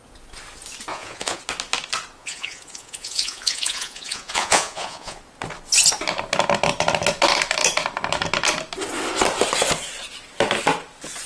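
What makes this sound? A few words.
kitchen tap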